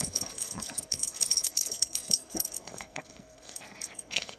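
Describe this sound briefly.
Small Chihuahuas play-fighting on a blanket.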